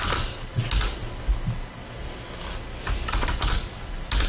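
Computer keyboard keys typed in short bursts, with a couple of sharper single keystrokes about a second in and near the end.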